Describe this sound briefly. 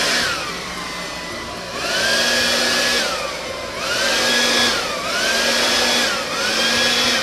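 Hair dryer with a narrow 3D-printed nozzle, run on its low setting, blowing wet acrylic paint across a canvas.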